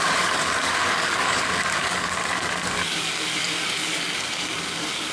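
Chicken pieces sizzling in a hot pan as soy sauce and then vinegar are poured over them. The steady hiss changes abruptly about two and a half seconds in and slowly fades as the liquid cools the pan.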